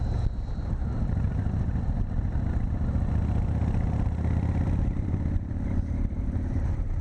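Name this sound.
motorcycle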